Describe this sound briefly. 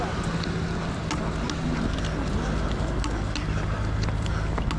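Walking on a paved street.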